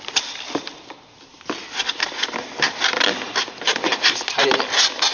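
Hands rummaging through crinkle-cut shredded paper packing fill in a cardboard box: irregular rustling and crackling, sparse for a moment about half a second in, then busier and denser.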